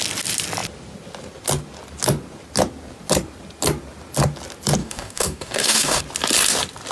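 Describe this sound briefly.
Hands squeezing and kneading slime, making sticky crackling and popping.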